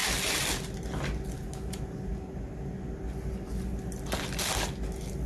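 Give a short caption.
Tissue paper and plastic packaging crinkling as small items are handled and set into a cardboard box.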